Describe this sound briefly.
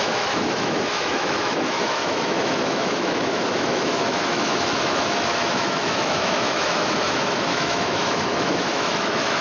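Fendt Ideal 9T combine harvester at work threshing barley: a steady engine drone under a broad, even rushing noise from the machine.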